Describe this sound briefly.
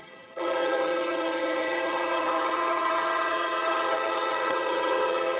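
Kansas City Southern freight locomotive's air horn sounding: a short blast that dies away at once.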